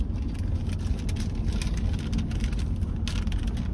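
Steady road and engine rumble inside a moving vehicle's cabin, with paper rustling as cards are handled, loudest about three seconds in.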